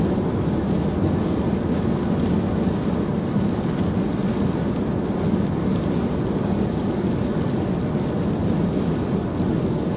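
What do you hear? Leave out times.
Steady road and tyre noise of a car driving at highway speed on wet pavement in the rain, heard from inside the cabin.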